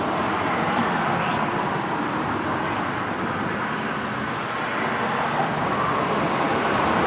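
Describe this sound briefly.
Road traffic going by.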